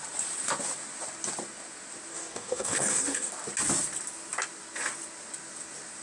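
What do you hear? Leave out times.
Two cats scuffling on a bristle doormat: irregular scratches, scuffs and taps of paws and claws on the mat and floor.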